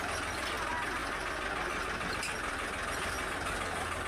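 Tractor's diesel engine running steadily while the tractor drives slowly, with a constant low hum and no change in speed.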